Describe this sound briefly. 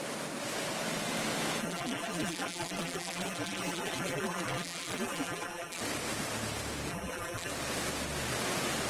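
Steady rushing of whitewater from the Merced River and Vernal Fall: a dense, even roar of water, with low rumbles coming and going.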